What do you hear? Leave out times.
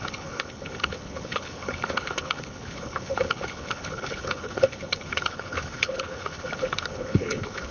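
Underwater ambience picked up by a camera in its housing: a steady hiss with a dense crackle of small clicks.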